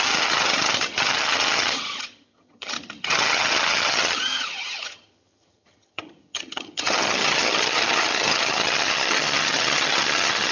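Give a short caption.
Impact wrench hammering on a 15 mm socket, driving out two rusty suspension bolts. It runs in three spells: two short ones.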